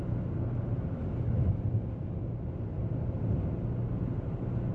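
Steady road and tyre rumble heard from inside a car's cabin while driving at highway speed.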